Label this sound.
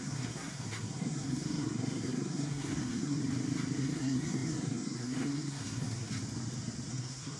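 engine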